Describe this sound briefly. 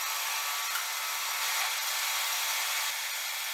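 Metal lathe running with its chuck spinning while a carbide turning tool cuts the workpiece: a steady machine whine over the hiss of cutting.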